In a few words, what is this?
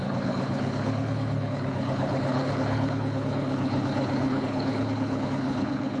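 truck engine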